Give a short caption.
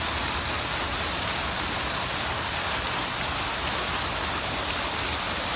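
Steady rush of running or falling water, even and unbroken throughout.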